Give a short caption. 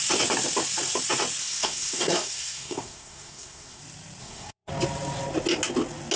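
A wooden spatula stirring and scraping an onion-tomato masala frying in a nonstick pan, with sizzling and frequent sharp taps of the spatula against the pan.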